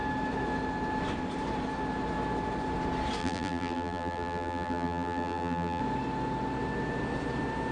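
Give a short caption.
Inside a 1994 TMC RTS transit bus under way: its Detroit Diesel Series 50 inline-four diesel and Allison VR-731 automatic transmission running steadily.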